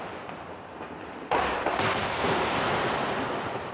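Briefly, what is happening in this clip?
Aerial firework shells bursting in a professional display.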